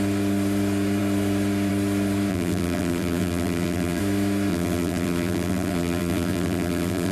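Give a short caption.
Electric pottery wheel's motor humming steadily as the wheel spins, a low even hum that holds one pitch throughout.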